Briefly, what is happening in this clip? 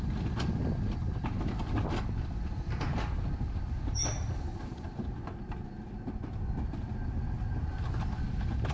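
Alpine coaster sled running along its steel rail track.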